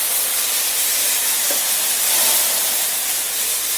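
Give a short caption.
Electric fan winnower running: a steady rushing hiss of its air blast as maize kernels pour through and the chaff and dust are blown out, over a faint motor hum.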